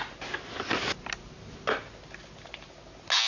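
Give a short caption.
Tufting cloth being handled and cut at a wooden frame: knocks and bursts of harsh rasping.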